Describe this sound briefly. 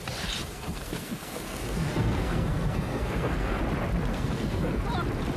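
Heavy rain and water noise around a car sinking in a river, with a few short splashes.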